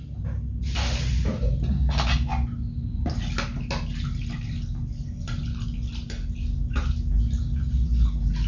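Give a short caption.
Water poured from a plastic dipper into a small steel pot, in a few separate pours, with a spoon clinking and scraping against the metal pot between them.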